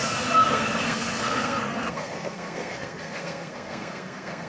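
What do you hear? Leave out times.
Steam train running on the track.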